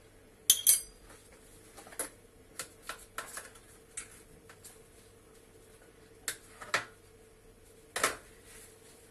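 Small metal cake moulds clinking and knocking as they are set down and shuffled on a stone countertop: a scatter of sharp clicks, loudest in a pair about half a second in, with more near the middle and near the end.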